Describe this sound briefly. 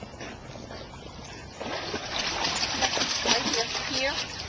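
A black retriever splashing through shallow water as it comes ashore from a pond.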